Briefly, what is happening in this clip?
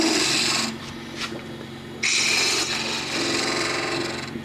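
A turning tool cutting a spinning wooden blank on a wood lathe.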